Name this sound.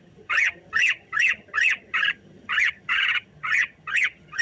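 bulbul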